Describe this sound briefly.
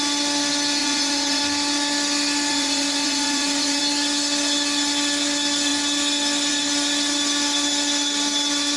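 CNC router spindle running with a steady high whine as its bit cuts grooves into MDF, with fainter whines gliding up and down in pitch as the head moves.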